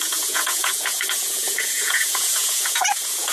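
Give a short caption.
Chopped onions and curry leaves sizzling and crackling in hot oil in a metal kadai while they are sautéed and stirred with a wooden spatula.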